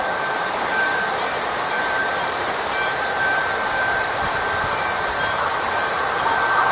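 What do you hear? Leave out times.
Classic level-crossing warning bell ringing steadily over the hiss of rain.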